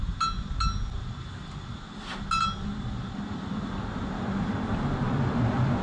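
Three short metallic clinks that ring briefly, about half a second, one second and nearly two and a half seconds in, over a low rumble of sheep shifting on hay in a barn pen.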